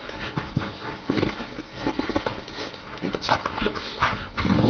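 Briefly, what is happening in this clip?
Two retriever puppies play-wrestling: irregular scuffling and panting breaths, with short sharper sounds.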